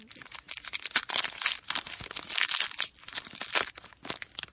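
Shiny Pokémon trading card booster pack wrapper crinkling and tearing as it is ripped open by hand: a dense, irregular run of crackles.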